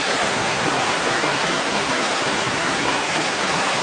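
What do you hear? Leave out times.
Steady rushing of running water, like a nearby stream, with a few faint clicks over it.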